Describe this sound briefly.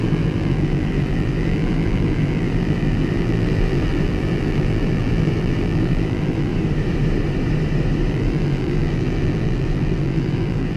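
Steady rush of air around the cockpit of an unpowered Schleicher Ka 8 glider in flight.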